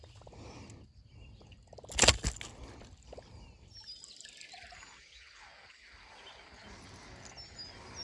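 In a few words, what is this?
bird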